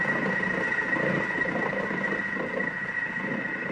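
Thermomix TM6 running a cooking program, its blade stirring slowly in reverse at speed 0.5 while heating to 100 °C: a steady high whine over a rough, even lower noise.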